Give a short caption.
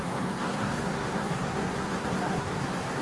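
Partly frozen river running steadily: an even, unbroken rush of flowing water.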